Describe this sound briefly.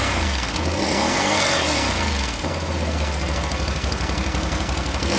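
Can-Am Outlander XMR 850 ATV's V-twin engine on its stock muffler, idling and revved several times, each rev rising and dropping back.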